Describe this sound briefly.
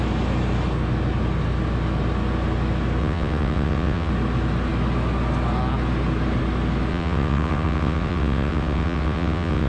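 Claas Lexion 670 combine harvester running steadily at constant speed, a deep hum with fixed tones.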